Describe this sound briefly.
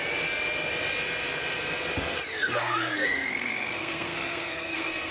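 Hitachi C12RSH 12-inch sliding compound miter saw cutting plywood to length.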